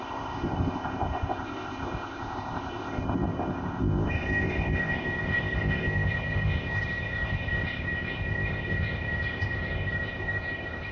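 Railroad grade-crossing warning bell starts ringing about four seconds in, a steady high ringing that holds on, over the low rumble of an approaching train.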